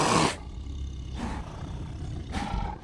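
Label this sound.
big cat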